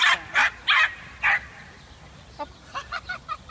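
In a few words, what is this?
dog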